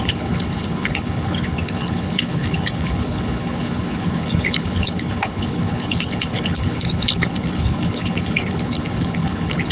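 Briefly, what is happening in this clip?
Gray tabby cat eating soft wet tuna cat food: faint, irregular wet chewing and licking clicks over a low steady hum.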